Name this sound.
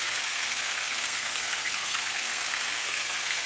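running water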